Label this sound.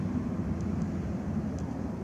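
engine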